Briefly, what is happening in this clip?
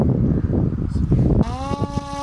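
Rough, even noise.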